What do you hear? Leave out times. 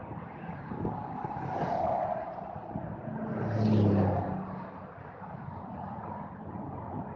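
Sport motorcycle riding on the road.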